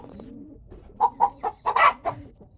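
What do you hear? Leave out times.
Chickens clucking.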